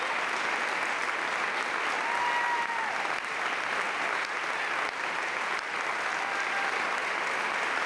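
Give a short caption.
Audience applauding steadily in a concert hall, with a few cheers and whoops rising above the clapping.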